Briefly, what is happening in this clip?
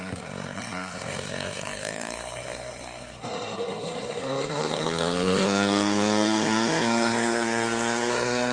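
Engines of radio-controlled warbird model aircraft running, their pitch sliding up and down as the planes fly past.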